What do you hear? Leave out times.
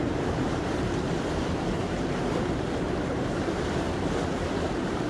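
Wind buffeting the microphone and water rushing and splashing around a small boat under way on choppy harbour water.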